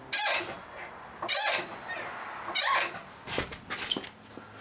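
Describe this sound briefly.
A Craftsman two-ton hydraulic floor jack being pumped to lift the truck's front corner.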